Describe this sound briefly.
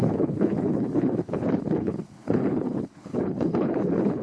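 Wind buffeting the microphone.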